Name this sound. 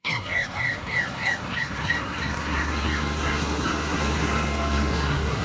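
gull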